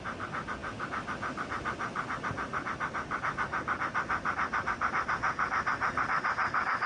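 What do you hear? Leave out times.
Model steam locomotive and its long train of tank wagons running past on garden-railway track.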